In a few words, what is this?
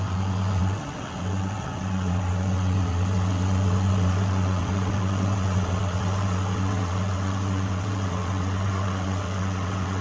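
excavator engine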